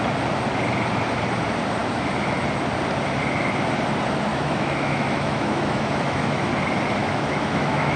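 Steady outdoor background noise: an even rushing hiss with a low rumble, and a faint high note recurring every second or so.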